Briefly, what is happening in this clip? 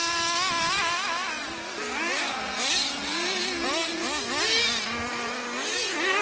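Several 1/8-scale RC buggies' .21 two-stroke nitro glow engines racing, their high-pitched whine rising and falling over and over as each car accelerates and brakes around the track, several engines overlapping at once.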